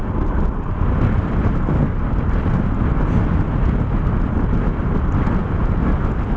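Steady wind rush buffeting the microphone, with riding noise, from a Yamaha NMAX scooter cruising at a constant speed of about 56 km/h.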